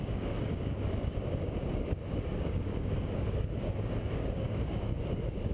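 Steady wind rush on a sport bike's mounted camera microphone as the motorcycle rides along at road speed, with the bike's engine running underneath.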